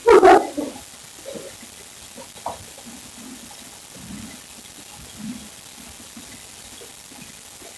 Soundscapes > Indoors
Night moaning. Netflix and Chills up stairs.
Little recording i made with my girl, good for cuckold games and themes. Simulating having sex up stairs, audio boosted. She got little bored at the end if the movie
female, moan, moaning, orgasm, sex